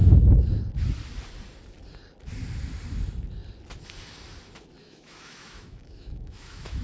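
A person inflating an inflatable sleeping pad by mouth: a series of breathy rushes of air, one after another about a second each, as he blows into the pad's valve, loudest near the start.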